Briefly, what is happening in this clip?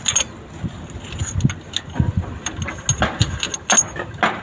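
Irregular light metallic clinks and knocks from small metal parts and hand tools being handled while fitting an engine's fuel injectors.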